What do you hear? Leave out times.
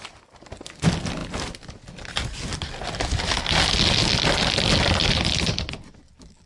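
A paper bag of nuts being handled: the paper crinkles and rustles, with the nuts knocking inside.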